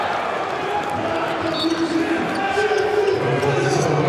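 A handball bouncing on the indoor court over steady arena crowd noise and voices.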